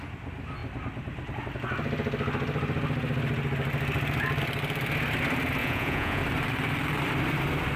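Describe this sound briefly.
A motorcycle-type engine running close by.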